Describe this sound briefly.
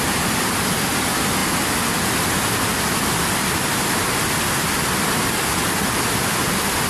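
Whitewater mountain river rushing over rocks: a steady, dense rush of water.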